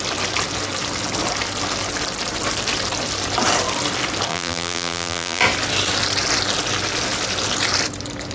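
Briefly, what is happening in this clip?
Chicken noodle soup simmering with a steady hiss in a pan as a wooden spatula stirs it, with scattered sharp knocks of the spatula against the pan.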